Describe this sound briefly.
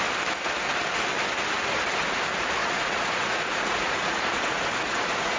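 Heavy rain falling steadily, with muddy floodwater running across a dirt road.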